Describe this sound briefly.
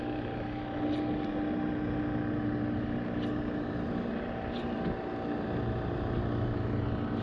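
Motorboat engine running with a steady hum.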